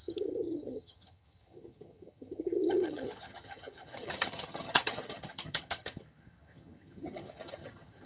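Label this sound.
pigeon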